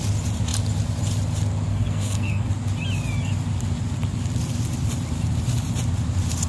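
Nine-banded armadillo rooting through lawn grass for bugs: short, irregular rustles and scratches as it noses and digs, over a steady low hum.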